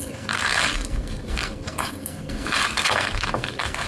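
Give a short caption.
Hands rubbing a coarse salt and sugar rub into a raw pork shoulder: grainy scraping and the butcher paper underneath crinkling, in uneven bouts with short pauses.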